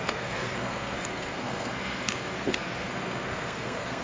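A few faint, short clicks and taps of a tarot card being handled and laid down on a table, over a steady background hiss.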